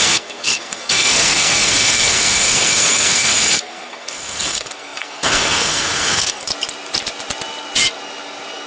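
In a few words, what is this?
cordless drill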